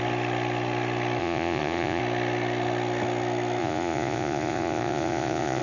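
Steady low electrical hum of small aquarium equipment running beside a quarantine fish tub, even and unchanging throughout.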